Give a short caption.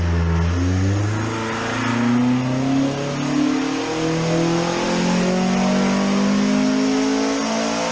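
Ford Focus ST170's two-litre four-cylinder, breathing through individual throttle bodies and a custom 2.5-inch exhaust, on a full-throttle rolling-road power run.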